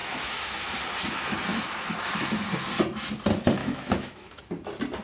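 Styrofoam packing block and cardboard sliding out of a cardboard box with a steady scraping rub, followed by a few short knocks as the packaging is set down and handled.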